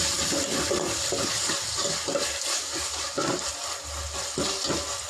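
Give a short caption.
Onions, leeks and coriander frying in oil in a metal pot with ginger-garlic paste.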